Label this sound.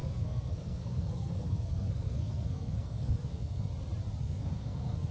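rumble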